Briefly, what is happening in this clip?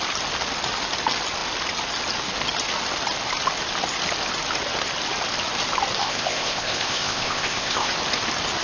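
Heavy rain falling steadily: an even hiss dotted with the sharp ticks of individual drops striking.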